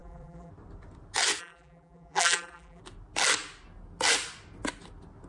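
Ribbed plastic pop tubes, the stretchy limbs of a toy alien figure, popping as they are worked by hand: four loud, short pops about a second apart, then a couple of lighter clicks near the end.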